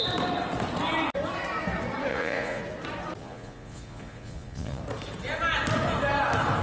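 A referee's whistle blows once, briefly, just after the start, stopping play. Voices of players and spectators follow, with a basketball bouncing on the gym floor.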